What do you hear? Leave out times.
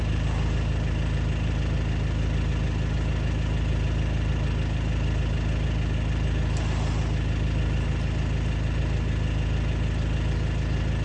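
A vehicle engine idling steadily: a low rumble with constant tones above it, unchanging throughout. A few faint, brief crackles come and go over it.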